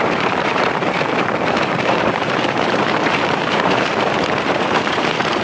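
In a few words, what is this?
vehicle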